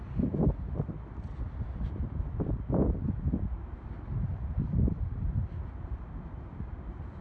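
Wind buffeting a phone's microphone: a low, rough rumble with irregular stronger gusts, the strongest about two and a half seconds in.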